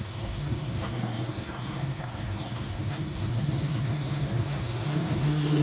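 A steady, high-pitched drone of insects, with the low hum of a motor vehicle's engine running and growing a little louder near the end.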